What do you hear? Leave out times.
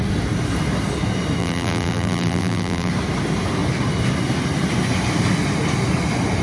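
Freight train's container and flat wagons rolling steadily past: a continuous rumble and rattle of steel wheels on rail.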